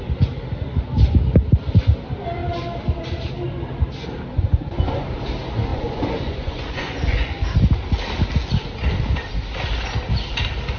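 Metal shopping cart being pushed across a hard floor, its wheels and basket rattling and knocking irregularly, with a few sharper knocks about one and a half seconds in.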